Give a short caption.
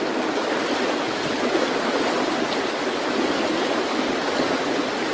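Steady rush of running water, like a stream.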